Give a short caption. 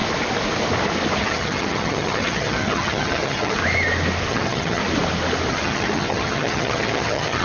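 Tall waterfall pouring into a shallow river pool: a steady rush of falling water.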